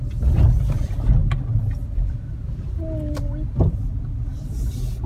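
Car cabin noise while driving: a steady low rumble of engine and road. A short steady tone sounds about three seconds in.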